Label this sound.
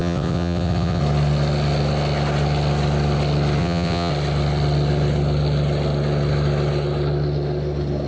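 trench roller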